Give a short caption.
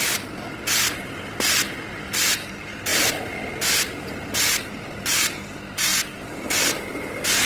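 Homemade CNC mini mill cutting mild steel with a 12 mm carbide end mill.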